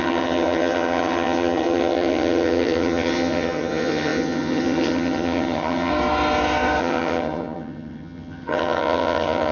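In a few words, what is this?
train horn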